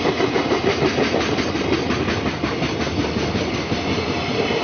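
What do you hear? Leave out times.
Freight train passing close by.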